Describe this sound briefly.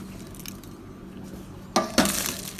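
A hardened salt crust on roasted pork belly being cracked and pried off.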